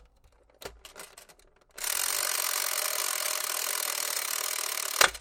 Sound effects > Objects / House appliances
A toy toaster pushing down, timer runs and popping up.